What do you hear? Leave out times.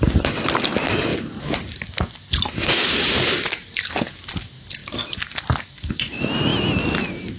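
Close-miked bites and wet chewing of fresh strawberries, with sharp mouth clicks between several louder stretches of chewing.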